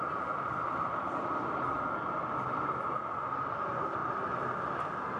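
Model diesel trains running on an exhibition layout, giving a steady, unbroken train-engine sound like that of a sound-fitted model.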